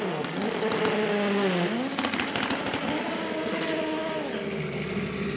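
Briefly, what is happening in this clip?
Front-wheel-drive Honda Civic hatchback drag cars accelerating flat out, their engines climbing in pitch and dropping back at each gear shift.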